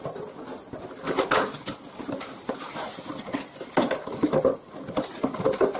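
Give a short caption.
Small cardboard box being opened by hand: flaps pulled back and the plastic packing inside handled, giving irregular scrapes, taps and rustles.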